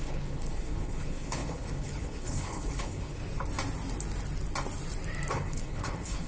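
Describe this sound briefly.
Wooden spatula stirring flour into a hot ghee, milk and sugar mixture in a nonstick pan, with light irregular scrapes and taps against the pan.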